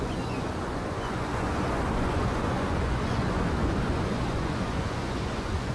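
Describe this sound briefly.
Storm surf on a large lake.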